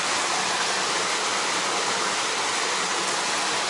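Steady rush of stream water flowing through a rocky channel, with one light click near the end.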